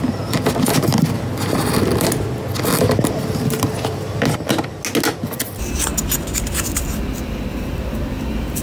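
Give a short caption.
Snap-off craft knife blade cutting across the grain of a thin wooden strip, drawn along a ruler: irregular sharp cracks and scrapes as the blade works through stiff fibres, since cutting against the grain is a bit hard.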